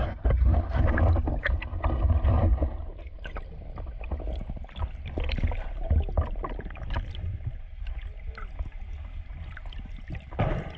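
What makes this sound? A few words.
water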